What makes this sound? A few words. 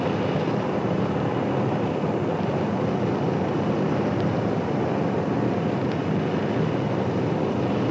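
aircraft engine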